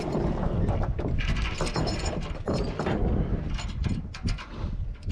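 Steel tie-down chain rattling and clanking on a wooden trailer deck, with a ratchet chain binder being worked to tighten it. The clanks come irregularly, one after another.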